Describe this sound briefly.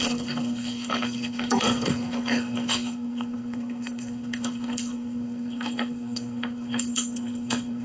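Metal parts and hand tools clinking and knocking as a car's front wheel hub and brake dust shield are worked on and fitted back together, over a steady low hum.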